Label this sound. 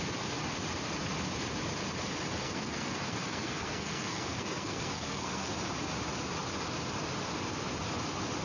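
ambient noise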